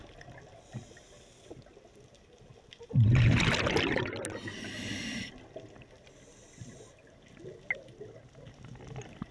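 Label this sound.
scuba regulator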